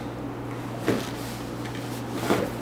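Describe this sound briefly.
Large dog shaking and chewing a plush stuffed toy on a rug: a few scattered short thumps and rustles.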